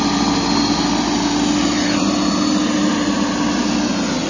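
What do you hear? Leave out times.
JCB 3DX backhoe loader's diesel engine running under working load.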